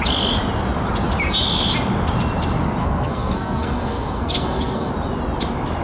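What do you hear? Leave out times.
Female bald eagle calling the male in to mate: a few brief, high-pitched calls spread out.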